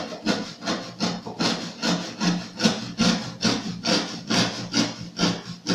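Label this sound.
hand saw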